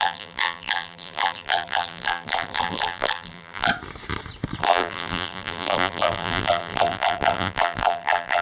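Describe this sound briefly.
Old English Game bantam hen clucking.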